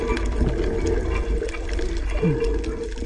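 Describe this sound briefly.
Muffled water sloshing and surging against a camera in the sea while snorkeling, with a steady low rumble.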